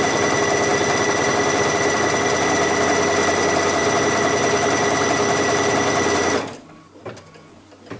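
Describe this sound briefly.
Brother Luminaire embroidery machine running after a few clicks.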